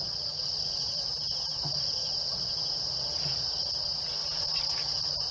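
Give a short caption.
A steady, high-pitched chorus of crickets or other insects at night.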